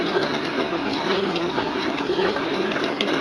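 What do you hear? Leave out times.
Liquid poured in a thin stream from a glass beaker into a plastic bucket of effluent and stirred with a plastic pipe, with many small splashes and knocks. A steady machine hum runs underneath.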